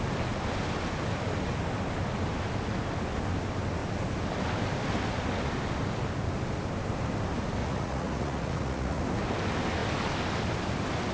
Lithuania, Anyksciai, at the dam
at the dam in river Sventoji